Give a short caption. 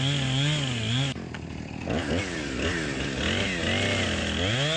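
Two-stroke gas chainsaw cutting a pine trunk near the ground. Its engine pitch wavers as it bites, dips briefly.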